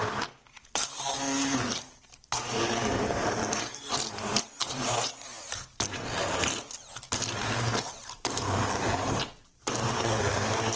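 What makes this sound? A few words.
blender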